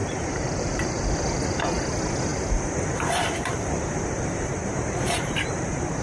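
A few short knocks and scrapes as a wooden board and a steel pan of food are set down on the tent floor and a spoon clinks and scrapes in the pan. A steady high-pitched drone runs underneath.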